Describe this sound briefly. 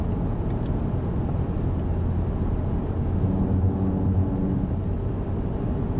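Car driving at highway speed, heard from inside the cabin: steady tyre and engine noise.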